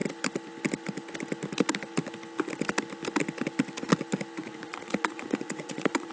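Typing on a computer keyboard: a quick, uneven run of key clicks, over a steady mains hum.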